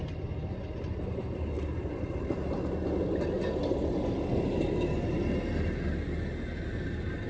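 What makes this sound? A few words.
rail speeder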